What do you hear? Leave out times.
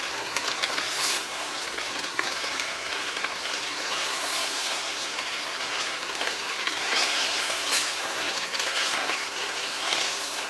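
Vegetable stir-fry sizzling in a non-stick frying pan in a bubbling cornstarch-thickened sauce, a steady frying hiss.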